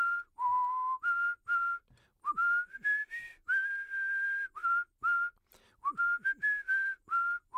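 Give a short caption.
A person whistling a tune in short notes, many of them scooping up into pitch, ending on a long held note.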